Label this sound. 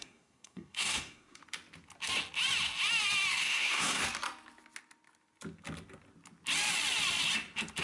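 cordless drill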